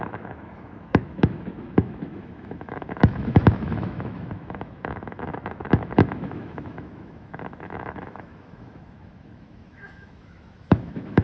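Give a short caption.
Fireworks display.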